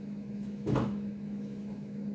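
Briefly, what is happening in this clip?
Steady low electrical hum of equipment, with a few faint clicks and taps.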